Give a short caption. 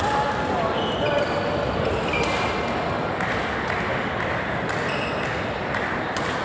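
Sports hall with several badminton games going: sharp racket hits on shuttlecocks at irregular intervals over steady background chatter.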